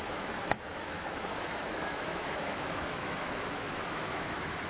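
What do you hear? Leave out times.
A steady rushing hiss.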